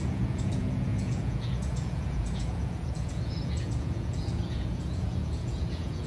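Outdoor pond-side ambience: faint, scattered high chirps and short ticks of birds over a low, steady rumble.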